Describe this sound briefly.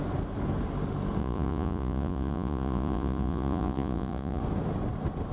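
BMW R1200GS boxer-twin engine running at road speed, its note shifting slightly with the throttle, with wind rushing over the microphone.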